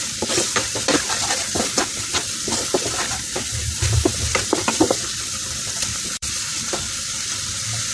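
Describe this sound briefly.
Onion-tomato masala sizzling in a nonstick kadai as a wooden spatula stirs the freshly added ground spices through it, with frequent short scraping knocks.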